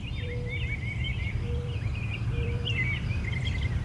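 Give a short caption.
Small birds chirping and twittering in quick, overlapping short notes over a low steady rumble.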